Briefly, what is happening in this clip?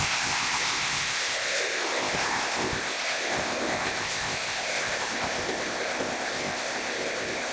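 Fast-flowing river rapids rushing and churning close to the microphone, a steady loud hiss of white water.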